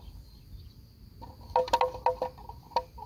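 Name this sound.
bell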